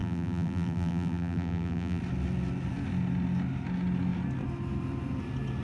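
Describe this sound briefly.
Delta 3D printer printing, its stepper motors whining in short tones of shifting pitch that come and go as the effector moves, over a steady fan hum. The motors are driven by an Arduino Due on a hacked RAMPS 1.4 board, and the printer runs quietly.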